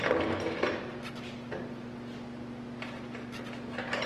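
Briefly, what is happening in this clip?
Metal transmission parts clinking and knocking as gears and a shaft are worked by hand into the aluminium case of a Polaris Scrambler 1000 transmission.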